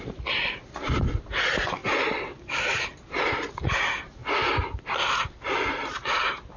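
A person breathing hard and fast close to the microphone, about two breaths a second: out of breath from climbing uphill. A low thump comes about half a second in.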